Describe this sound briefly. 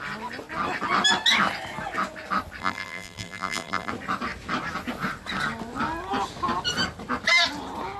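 Domestic geese honking among a mixed flock of farmyard fowl, the calling going on throughout.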